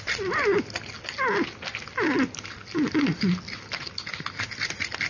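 North American porcupine making about four short whining calls that slide steeply down in pitch, over the first three and a half seconds, amid quick wet clicks of chewing sweet potato.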